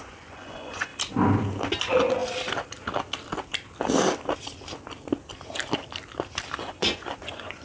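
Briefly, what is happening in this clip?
A person eating by hand: chewing and biting with frequent sharp clicks and smacks, mixed with fingers working rice and chicken against a steel plate.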